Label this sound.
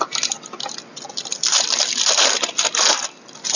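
plastic wrapper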